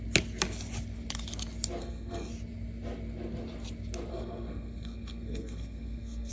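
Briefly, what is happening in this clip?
Hard plastic toy figures handled by hand: a few sharp plastic clicks and taps.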